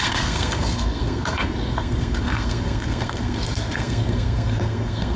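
Hardcover picture book being handled: pages turning with faint paper rustles, and a few sharp clicks as the hard covers are gripped and the book is closed, the loudest a quick pair about a second in.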